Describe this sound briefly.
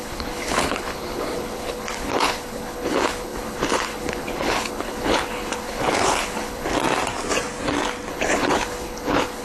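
Close-miked crunching and chewing of coarse matcha shaved ice: a dense run of sharp, irregular crackles, with a faint steady hum underneath.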